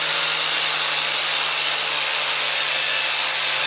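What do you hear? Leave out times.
Angle grinder with an abrasive disc starting up and grinding the cast-iron sole of an antique charcoal iron, its pitch dropping under load.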